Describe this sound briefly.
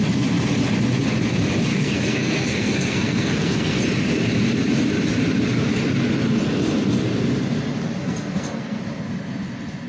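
ER9T electric multiple unit passing close by at speed, its wheels running on the rails.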